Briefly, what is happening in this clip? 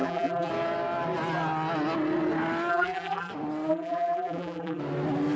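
Racing car engines on a circuit.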